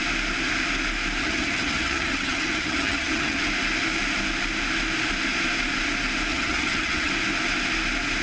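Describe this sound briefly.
Van's RV-7's 200 hp Lycoming IO-360 four-cylinder engine and propeller running steadily in cruise flight, a loud, unchanging drone.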